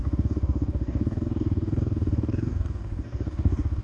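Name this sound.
engine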